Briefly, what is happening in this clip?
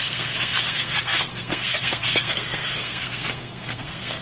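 Wipes damp with alcohol rubbing over the resin vat parts in irregular scrubbing strokes, cleaning off spilled resin. A low steady hum runs underneath.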